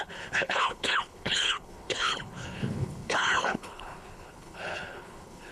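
A man's short, breathy vocal sounds, cough-like exhalations: several sharp ones in the first two seconds and a short voiced one about three and a half seconds in.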